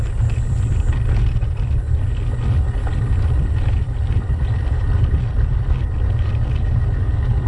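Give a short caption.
Heavy low rumble of wind buffeting a bike-mounted action camera's microphone, mixed with the rattle of a gravel bike's tyres and frame over a rough dirt track.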